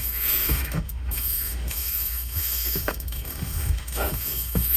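Fishing reel being cranked under load while fighting a hooked fish on a bent rod, with scattered short clicks.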